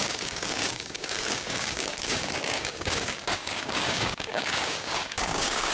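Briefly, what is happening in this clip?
Wrapping paper being ripped and crumpled off a gift box by hand: a rapid, irregular run of tearing and crinkling.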